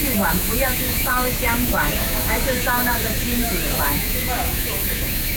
HutoushanPark, Taoyuan City - In the park
Two women are sharing religion, There are people playing badminton nearby, Birds, Sony PCM D50 + Soundman OKM II
Taoyuan County, Taiwan, 11 September 2013